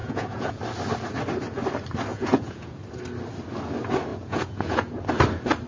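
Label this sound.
scrub brush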